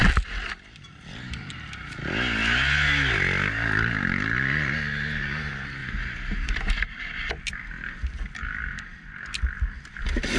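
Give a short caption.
Dirt bike engine revving up and down in bursts, heard from a handlebar-mounted camera.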